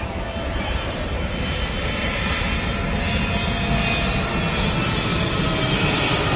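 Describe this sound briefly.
Air France Boeing 777 on final approach with gear down, passing low overhead: a jet engine roar with faint whining tones, growing steadily louder as the plane comes over.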